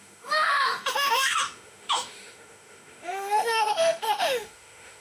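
Baby laughing in three bouts: a run of laughs about half a second in, a short one around two seconds, and a longer, higher laugh past the three-second mark.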